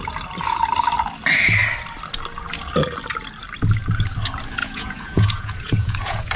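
Small shellfish being eaten by hand: shells clicking against each other and wet slurping as the meat is sucked out. The loudest slurp comes about a second in.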